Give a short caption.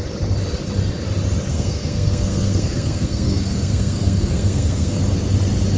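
Steady low engine rumble, a constant hum with no sharp knocks or clear changes.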